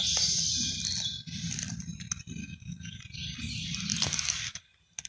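Cat chewing and crunching a small bird: a run of clicks and crackles that stops suddenly about four and a half seconds in.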